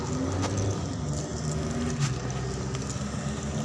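A motor vehicle engine running steadily close by, a low hum that shifts slightly in pitch, with a couple of sharp clicks.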